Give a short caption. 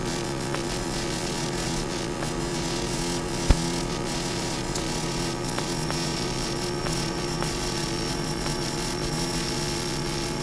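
Steady electrical mains hum with a buzzy stack of overtones and no voices.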